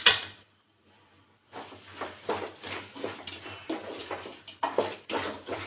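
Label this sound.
stirring pot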